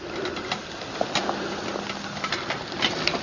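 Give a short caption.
Bicycle and a metal bucket hung on its handlebars clinking and rattling as it is wheeled and ridden over a rough grassy track, with grass brushing past.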